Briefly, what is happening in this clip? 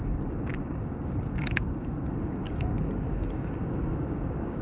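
A few light clicks and ticks from fishing pliers working a hook out of a small walleye's mouth, over a steady low rumble.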